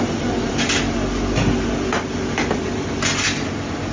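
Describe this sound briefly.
Metal bread tins clanking and knocking at scattered moments as hot baked loaves are knocked out of them, over a steady machine hum.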